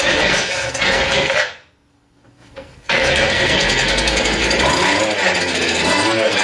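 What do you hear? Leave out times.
Small two-stroke string-trimmer engine running on the bench after being freed up from sticking.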